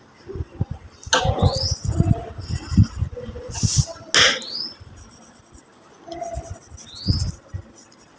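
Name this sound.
bird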